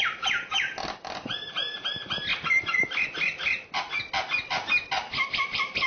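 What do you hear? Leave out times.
Caged common myna singing vigorously.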